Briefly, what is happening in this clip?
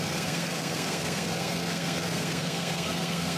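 Piper Warrior's four-cylinder Lycoming engine and propeller droning steadily in flight, heard inside the cabin, with a constant hiss of airflow over the airframe.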